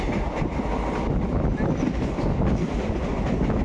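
Express train running on the line: a steady rolling rumble with the wheels clattering over the rail joints.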